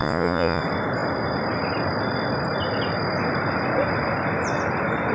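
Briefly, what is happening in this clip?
Rice-field ambience: a steady wash of noise with a thin, steady high tone held throughout.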